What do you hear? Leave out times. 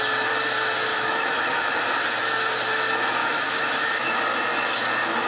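Shop vac running steadily with a whine from its motor as its hose nozzle works over a fabric seat cushion.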